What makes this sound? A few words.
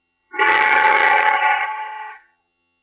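harmonium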